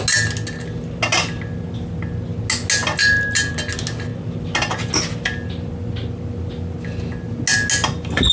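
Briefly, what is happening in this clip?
Torque wrench ratcheting on the main-cap bolts of an engine block.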